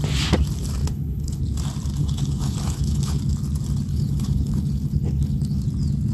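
A tortoise moving among dry leaf litter: a few faint crackles and clicks of leaves over a steady low hum.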